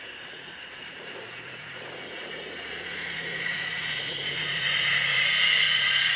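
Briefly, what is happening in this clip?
Caterpillar 988F wheel loader's engine and hydraulics running with a high whine, growing steadily louder as it raises its bucket of rock over a dump truck.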